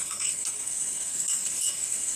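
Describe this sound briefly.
Oil sizzling steadily in a wok of frying chicken.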